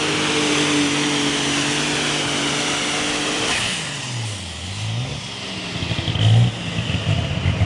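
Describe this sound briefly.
Light super stock John Deere pulling tractor running flat out under load, with a high steady whine over the engine.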